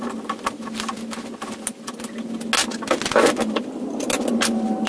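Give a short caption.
Irregular light clicks, taps and knocks of hard plastic and small metal parts being handled: a Porter-Cable finish nailer's cylinder cap being seated by hand and its screws fitted with a hex key.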